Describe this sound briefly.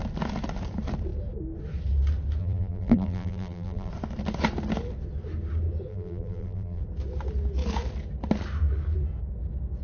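A hand scraping and swirling dry, gritty sand-cement powder around a pot, with crunchy, scratchy strokes at irregular intervals.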